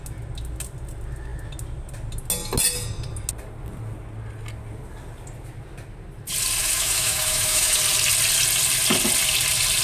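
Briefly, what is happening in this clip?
Chopped onion, tomato and green chilli sizzling loudly in hot oil in a kadai.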